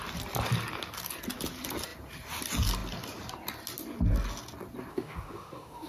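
Close-up chewing of a mouthful of double-meat bacon burger topped with fries: soft wet mouth sounds, with a few low thumps, the strongest about four and a half seconds in.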